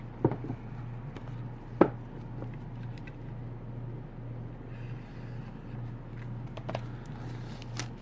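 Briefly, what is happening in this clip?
Knife cutting and peeling plastic shrink wrap off cardboard game punchboards.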